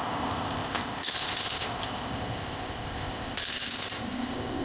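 Ratchet-head torque wrench ratcheting in two short bursts of rapid clicks as it is swung back and forth, tightening a lower intake manifold bolt.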